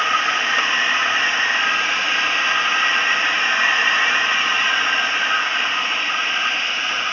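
Steady rush of airflow over a Schleicher ASK 23b glider's canopy, heard from inside the cockpit while it banks through a turn, with faint thin whistling tones running through the noise.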